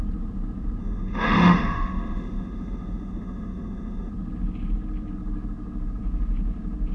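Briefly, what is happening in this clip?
Lewmar electric bow thruster run in three short bursts, each a whine that rises and falls in pitch.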